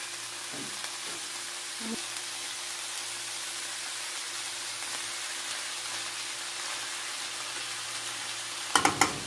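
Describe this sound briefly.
Diced carrot, corn, peas and chicken sizzling steadily in a frying pan.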